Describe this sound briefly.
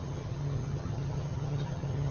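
Heavy diesel engine of an International 9300 truck running.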